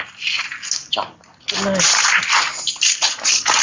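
Irregular dry crunching and crackling, typical of a macaque chewing food, with a short voice sound about halfway through.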